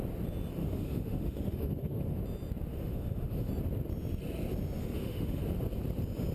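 Airflow buffeting the microphone of a camera carried on a paraglider in flight: a steady, loud, low rushing of wind with no breaks.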